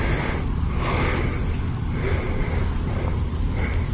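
Steady rain falling, an even hiss with a low rumble underneath.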